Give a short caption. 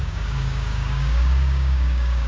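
1973½ Porsche 911T's air-cooled 2.4-litre flat-six started cold.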